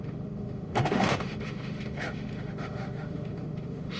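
Car engine running steadily, heard from inside the cabin as a low hum. A short, loud burst of sound cuts in about half a second in, with a softer hiss near the end.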